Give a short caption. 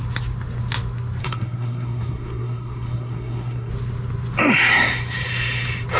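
A man's strained, effortful breathing while he forces a tire plug insertion tool into a tread puncture.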